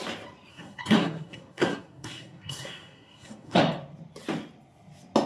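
Metal spatula scraping and knocking against a stainless steel bowl while stirring a dry, crumbly flour-and-ghee bait mix: a handful of sharp clinks and scrapes at uneven intervals, the loudest about three and a half seconds in.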